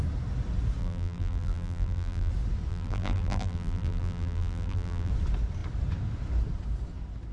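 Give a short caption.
Car driving along: a steady low rumble of engine and road noise.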